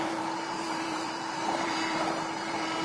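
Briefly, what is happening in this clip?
Toy canister vacuum cleaner's small motor running steadily: an even whirring with a steady hum.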